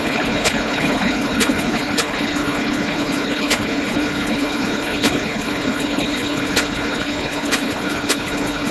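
ThermoCook TC Pro M 2.0 thermo cooker's blade running steadily at full speed (speed 8), blending a liquid curry sauce of onion, cashews, tomatoes, water and yogurt in its steel jug, with a steady hum and occasional light ticks.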